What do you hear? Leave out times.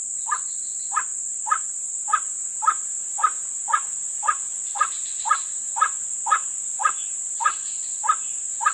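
White-breasted waterhen call.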